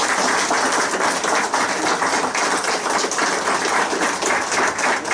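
Loud applause from a small crowd, many pairs of hands clapping in a dense, steady patter.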